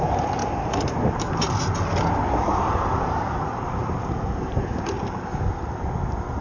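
Steady rush of road traffic passing on the bridge, with a few light clicks about a half to two seconds in; the traffic eases slightly near the end.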